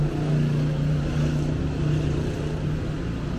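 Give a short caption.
Street traffic: car engines and tyre noise run steadily.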